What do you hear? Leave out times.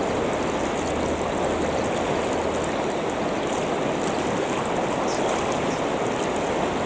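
Steady rushing of a wide, fast river's current.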